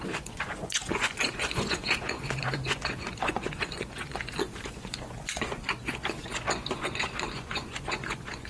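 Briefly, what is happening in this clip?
Close-miked chewing and mouth sounds of someone eating salmon sushi: a steady run of small clicks and smacks as the rice and fish are bitten and chewed.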